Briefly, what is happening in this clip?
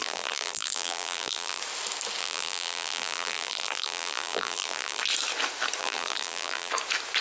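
Close-miked eating sounds of spiced orange sponge cake: biting and chewing with many scattered sharp mouth clicks, a few of them louder.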